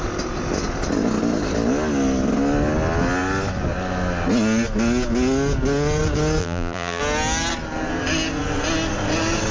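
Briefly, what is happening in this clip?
Dirt bike engine revving up and down through the gears while riding, its pitch repeatedly rising and falling, with another motor running alongside.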